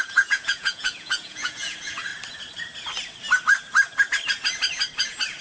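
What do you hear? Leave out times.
Wood-rail calling.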